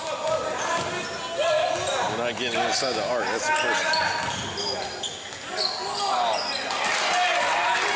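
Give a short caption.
Basketball game in a gym: a ball dribbling on the hardwood floor amid players' and spectators' shouts, echoing in the large hall.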